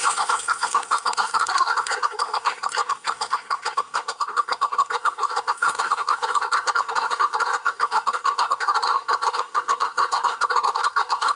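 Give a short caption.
Chukar partridges calling.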